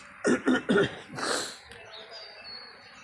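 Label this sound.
cough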